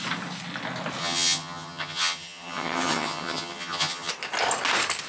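Clothes and bags rustling as someone rummages through a closet, then a hard-shell suitcase pulled out and set down on a wooden floor, with a sharp knock about five seconds in.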